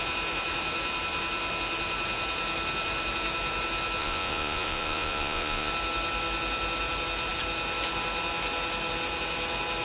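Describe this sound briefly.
Steady electrical hum and whine of several fixed tones over a hiss, from a remote-controlled nest camera as it pans.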